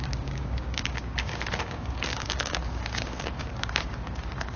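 A treat bag crinkling and rustling as a hand fumbles to get dog treats out of it, in irregular crackles that grow busier about two seconds in.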